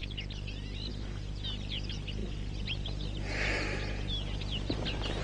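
Many small birds chirping in quick, high calls over a low steady hum. A brief soft hiss comes a little past halfway, and a few soft knocks come near the end.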